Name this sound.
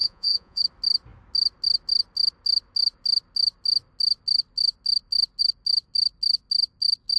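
chirping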